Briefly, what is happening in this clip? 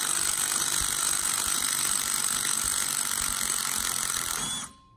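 Impact wrench driving the centre stud of a power steering pulley puller, hammering steadily to pull the pulley off a mechanical vacuum pump shaft.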